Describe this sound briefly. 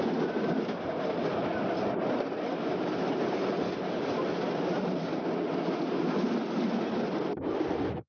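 Tram running on its rails: a steady noise of wheels on track.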